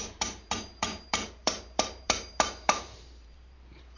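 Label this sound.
hammer on anvil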